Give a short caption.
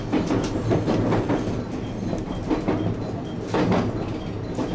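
JR West 221 series electric train running on the line, heard from inside the front car.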